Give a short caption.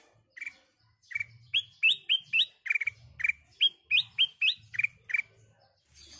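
Ruby-throated bulbul (kutilang emas) singing: short, bright chirping notes in quick runs of rising phrases, repeated over and over.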